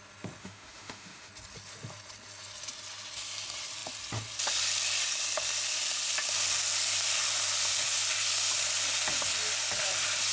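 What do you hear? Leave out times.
Cubes of beef searing in hot oil in a stainless steel pot, stirred with a wooden spoon.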